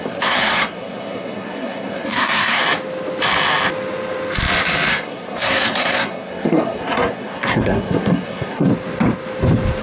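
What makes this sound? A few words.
welder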